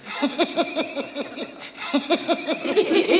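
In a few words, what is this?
laughter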